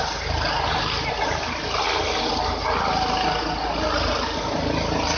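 A light helicopter lifting off and climbing away: a loud, steady rush of rotor and turbine noise with a fast low chop from the blades, mixed with the noise of a large crowd.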